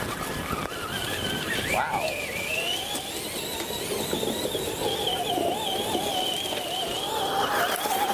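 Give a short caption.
Electric motor and drivetrain of a two-wheel-drive Traxxas Slash R/C car whining as it drives through soft snow on zip-tie snow chains.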